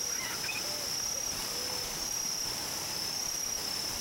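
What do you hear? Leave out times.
Dusk insect chorus: a high-pitched trill that pulses in an even beat without letup, with a few faint bird calls scattered through it.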